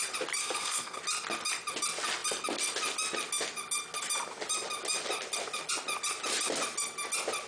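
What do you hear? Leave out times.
Five-week-old boxer puppies squealing and whining: nearly continuous, rapid, high-pitched squeaks, with a couple of short lulls.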